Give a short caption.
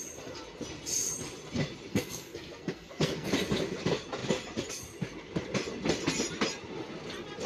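Train running, heard from on board.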